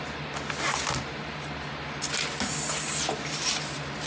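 Scissors snipping off loose strands, with one sharp snip about half a second in and a few softer snips after, then a brief soft rustle.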